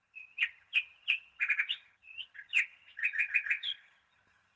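Bird chirping: a run of short, sharp chirps and brief whistled notes that stops about three and a half seconds in.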